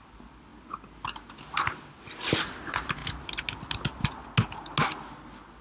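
Computer keyboard being typed on: a dozen or so sharp, irregular key clicks over about four seconds, the loudest near the end.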